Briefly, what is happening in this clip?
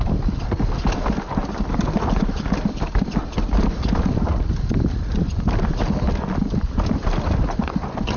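Mountain bike descending a rough trail: a steady clatter of the chain, frame and tyres knocking over rocks and roots, over a heavy rumble of wind on the microphone.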